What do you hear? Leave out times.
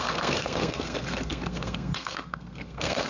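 Frozen mixed berries tipped out of a crinkling plastic bag, clattering into plastic containers.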